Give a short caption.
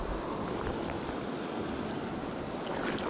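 Shallow mountain creek running steadily over rocks and riffles, with a few brief splashy bursts on top.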